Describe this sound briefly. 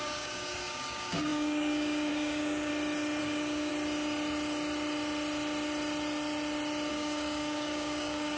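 The hydraulic pump motor of a vertical clothes baler hums steadily.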